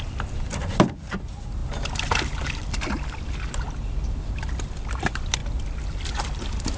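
Scattered sharp knocks and splashy clicks in a small fishing boat over a steady low rumble, the loudest knock about a second in.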